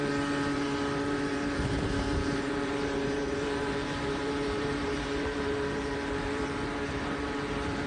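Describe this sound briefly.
Polaris Indy snowmobile's two-stroke engine running under way.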